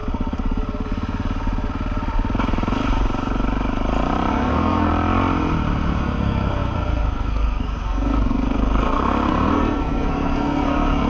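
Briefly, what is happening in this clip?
Single-cylinder four-stroke Suzuki trail bike engine running under throttle, heard from on the bike, with rattles of the chassis over rough ground.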